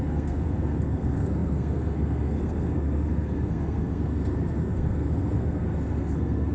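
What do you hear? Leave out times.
Steady low cabin noise of a jet airliner in flight, its wing-mounted turbofan engines and the airflow running evenly, with a few faint clicks.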